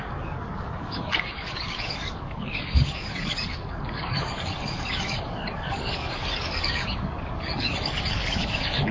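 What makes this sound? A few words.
bird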